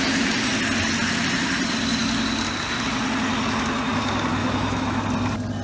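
Wheels of G-scale model freight cars rolling past close by on garden railway track, a steady rolling rumble with a low hum. The sound drops and dulls suddenly about five and a half seconds in.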